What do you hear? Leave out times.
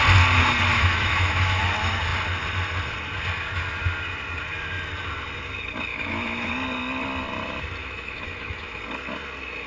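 Dirt bike engine revving up and down as the rider accelerates, shifts and backs off, with wind rushing over a helmet-mounted microphone.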